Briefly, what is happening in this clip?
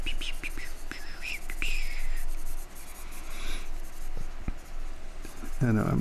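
A man whistling softly and breathily: short high notes and falling glides. Under the whistling come quick clicks and the scratch of a stylus on a graphics tablet and keyboard keys.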